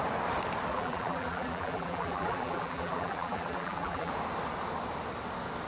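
Steady rushing background noise with no distinct events, apart from a faint click a little under half a second in.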